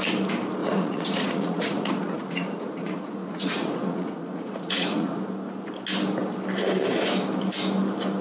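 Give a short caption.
A person slurping spicy Korean fire noodles off chopsticks and chewing them: several wet slurps.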